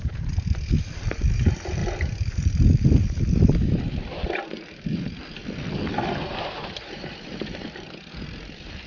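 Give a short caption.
Mountain bike being ridden along a dirt trail: tyres rolling over the ground and the bike rattling over bumps, with louder rumbling stretches a few times.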